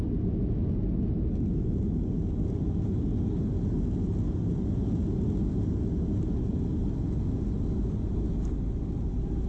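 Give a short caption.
Steady, loud, low rumble inside the cabin of a Boeing 737: engine and rolling noise as the airliner moves along the runway after landing.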